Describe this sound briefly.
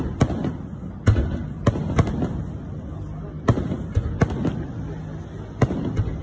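Aerial fireworks shells bursting over a crowd.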